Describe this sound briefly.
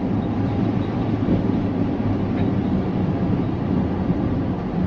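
Steady drone of a vehicle travelling on a city road: engine and tyre noise while driving.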